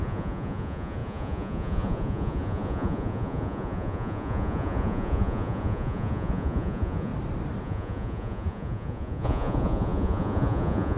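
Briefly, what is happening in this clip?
Steady rushing of surf and wind.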